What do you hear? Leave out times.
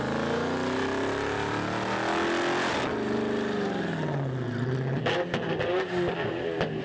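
Car engine revving hard, rising and falling in long sweeps, through a smoky burnout.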